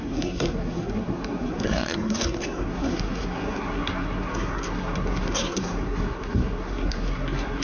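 Spinning reel being handled by hand: small clicks and scrapes of its body and parts under the fingers, with one louder knock about two-thirds of the way through.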